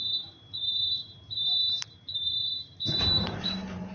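Tram door-closing warning beeper sounding five high, steady beeps in a row. About three seconds in, a burst of noise as the doors close, then a low hum.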